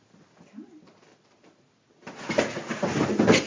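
A few faint clicks, then about two seconds in, a large cardboard box rustling and scraping as it is handled and moved.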